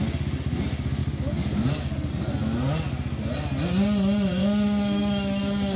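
Dirt bike engines running with a fast steady pulse, with a few short rises in pitch. About three and a half seconds in, one engine is revved up and held at a steady high pitch.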